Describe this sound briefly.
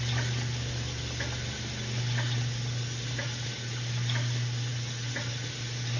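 Honing bench running, its hone spinning inside an oil-flooded cast-iron steam engine cylinder: a steady machine hum under a hiss of oil and stones scraping the bore.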